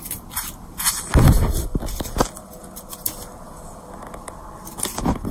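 Scattered light scratching and scuffing. About a second in there is a louder knock followed by a second or so of rustling, and a smaller knock comes near the end.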